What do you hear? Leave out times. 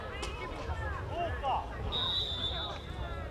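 Unintelligible calls and shouts from youth footballers and people around the pitch.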